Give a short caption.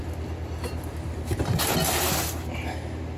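Brake caliper handled and set down on a cardboard box.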